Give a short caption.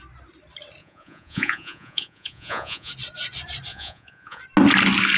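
Hands squeezing and crumbling wet balls of brick dirt in a tub of muddy water.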